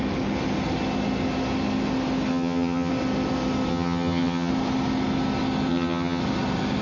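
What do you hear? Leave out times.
Rail grinding machine on a road-rail truck running steadily.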